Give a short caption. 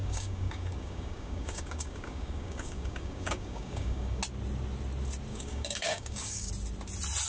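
Scattered small clicks, taps and brief scrapes of hands handling a plastic-wrapped tube and snipping at its wrapping with scissors.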